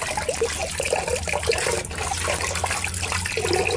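Water splashing and trickling as hands scoop it up from a shallow rock pool to drink, with many small irregular splashes.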